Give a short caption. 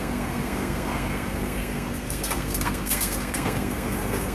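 Dogs playing.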